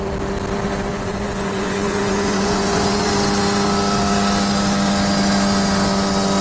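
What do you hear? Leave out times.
Kawasaki Ninja sport bike's engine droning at a steady pitch while cruising at freeway speed, heard from an accompanying car, with wind and road noise underneath.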